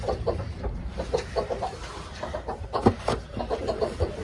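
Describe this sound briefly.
Chickens clucking, mixed with light clicks of eggs being set into a pulp egg tray.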